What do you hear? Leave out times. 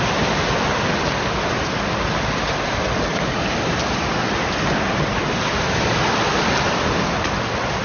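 Sea surf washing onto a sandy beach: a steady rush of waves.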